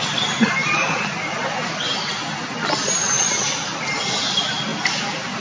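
Outdoor ambience: a steady hiss under a constant thin high tone, with scattered short high chirps and whistles. Two sharp clicks, about half a second in and near the end.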